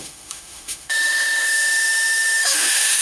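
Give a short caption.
Metal combination square, sliding bevel and pencil tapping, clicking and scratching on a pine board while it is marked out.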